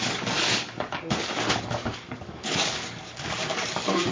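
Christmas wrapping paper being torn off gift boxes and crumpled, in several quick rips.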